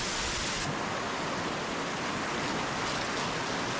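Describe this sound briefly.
Loud, steady rush of fast whitewater close around a kayak running river rapids.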